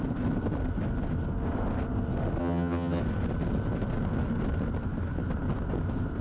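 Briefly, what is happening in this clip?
Kawasaki ZX-10R sportbike's inline-four engine running at a steady cruise.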